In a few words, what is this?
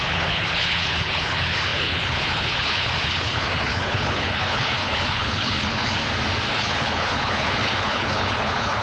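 jet engine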